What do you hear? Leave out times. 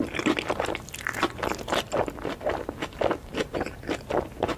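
Crunching and chewing of crisp, crumb-coated fried food, a dense steady run of crunches.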